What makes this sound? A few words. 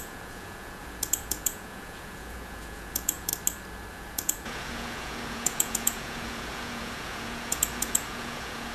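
computer fan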